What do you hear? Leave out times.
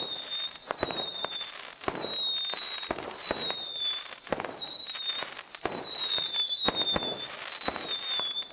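Bright Star 'Bunker Buster' firework firing continuously.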